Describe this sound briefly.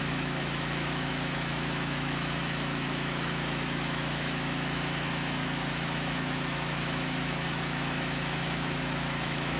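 Engine and pump of a hot-water pressure washer running at a steady speed.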